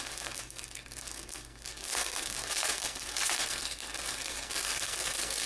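Clear plastic packaging crinkling as hands handle and lay out a plastic-wrapped bundle of small bags of diamond-painting drills, with a few louder crackles between about one and a half and three and a half seconds in.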